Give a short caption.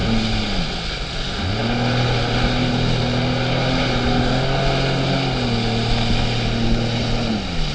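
Jet ski engine running at speed, heard from on board.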